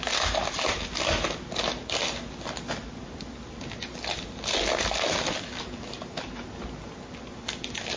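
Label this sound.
card pack wrapper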